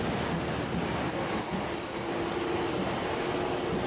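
A Class 150 diesel multiple unit running past as it leaves, its underfloor diesel engines giving a steady noise. A thin high whine is heard for about a second and a half, starting about half a second in.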